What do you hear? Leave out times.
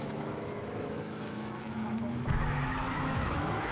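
Drift cars sliding sideways through a corner, their engines revving up and down over the squeal and hiss of spinning tyres.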